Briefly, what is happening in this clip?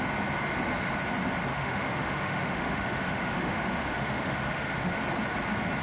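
Passenger train running at speed, heard from the rear of its last carriage: a steady rumble and rush of the wheels on the rails, with two steady high tones held above it.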